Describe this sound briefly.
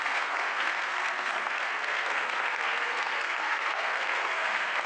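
Audience applause: many hands clapping in a steady, dense patter with no let-up, a few voices faintly under it.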